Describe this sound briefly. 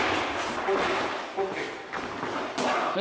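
Boxing gloves striking hand-held training pads: an irregular series of sharp slaps and thuds, with voices talking between the strikes.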